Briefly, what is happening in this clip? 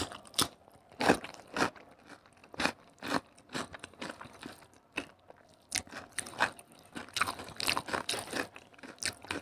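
Close-miked eating: a person chewing mouthfuls of curry-mixed rice eaten by hand and biting raw cucumber, with many irregular sharp crunches and wet mouth clicks.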